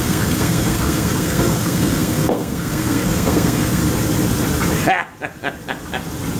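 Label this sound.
water faucet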